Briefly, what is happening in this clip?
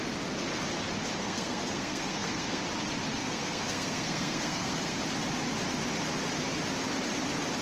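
Schiffli embroidery machine running, its long rows of needles stitching together in a loud, steady, fast-ticking mechanical clatter.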